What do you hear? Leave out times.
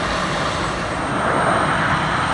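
Steady rumble of jet aircraft engines and airport apron noise.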